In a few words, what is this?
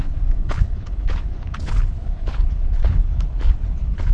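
footsteps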